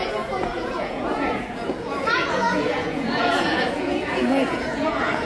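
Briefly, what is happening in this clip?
Chatter of many overlapping voices, children and adults talking at once in a crowded school hallway.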